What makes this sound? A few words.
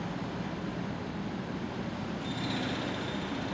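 subway train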